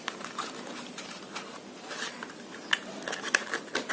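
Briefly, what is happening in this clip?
Small box of braided fishing line being opened and handled.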